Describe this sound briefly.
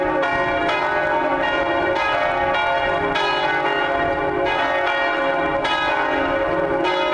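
Three church bells, cast by Cornille-Havard in 1905 and 1954, swinging in full peal together. Their strikes overlap in a continuous, irregular clangour, each stroke ringing on into the next, at a steady loudness.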